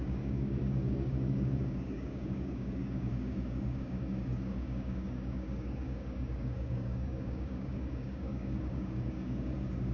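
Steady low hum with an even hiss of background noise in the room; no one speaks.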